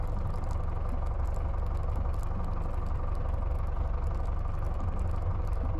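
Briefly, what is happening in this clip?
Boat outboard motor idling steadily.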